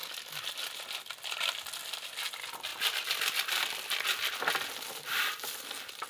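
Crushed-stone gravel poured from a hand-held pan, rattling down onto the stone soling and loose chippings as it fills the gaps before the concrete is laid. It starts just after the beginning and runs on as a dense, uneven stream of small clicks.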